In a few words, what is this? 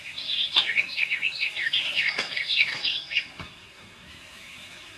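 bird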